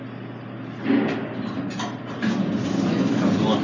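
Steady low hum of a Fujitec traction elevator car in motion, then people talking inside the car from about a second in.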